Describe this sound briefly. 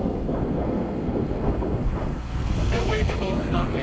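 Wind buffeting the microphone of a camera held by a moving cyclist: a loud, steady rumble.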